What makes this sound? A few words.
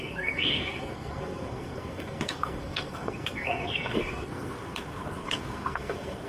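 bird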